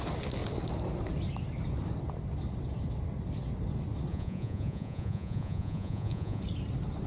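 Outdoor ambience in a palm plantation: a steady low rumble under a high, steady insect trill, with a few short, high chirps from a small animal or bird, one about two and a half seconds in and another near the end.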